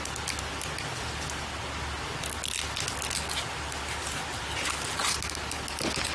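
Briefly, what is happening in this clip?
Foil sealant pouch crinkling and crackling as a gloved hand squeezes it to pipe out a bead of sealant, with scattered small clicks and a few louder handling rustles, over a low steady hum.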